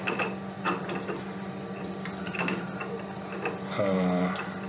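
Small metallic clicks and scraping of a thread plug gauge's no-go end being turned by hand against a threaded 316L stainless steel part, checking the thread. A steady low hum runs underneath.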